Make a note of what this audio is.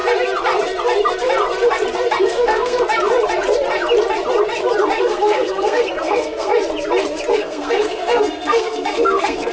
Sound effects > Human sounds and actions
Alien applause Bus
freesound20, cheering, mixed, processed, cheer, FR-AV2, Tascam, XY, experimental, indoor, applaud, Rode, applause, NT5, alien, crowd, solo-crowd